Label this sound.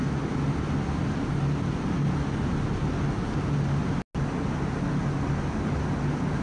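background noise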